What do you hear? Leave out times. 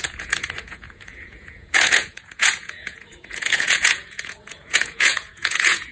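Plastic Rubik's cube being turned by hand.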